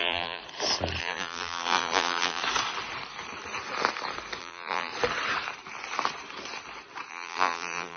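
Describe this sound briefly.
Plastic bubble wrap being crumpled and pulled off a package by hand: continuous irregular crinkling and rustling.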